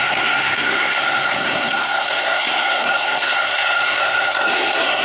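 Battery-operated Horikawa tin toy robot running: its small electric motor whines at a steady pitch while its gear mechanism clicks regularly, about two to three clicks a second.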